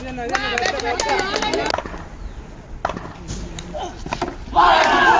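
Players shouting out on the cricket ground, raised voices for a second or so, then a single sharp knock about two and a half seconds in, and a loud shout near the end.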